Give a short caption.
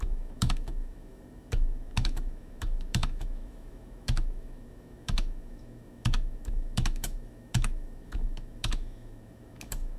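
Computer keyboard keystrokes as a long password is typed in slowly, one key at a time.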